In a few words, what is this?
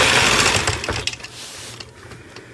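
sewing machine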